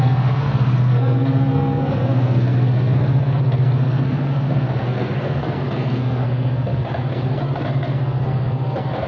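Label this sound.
train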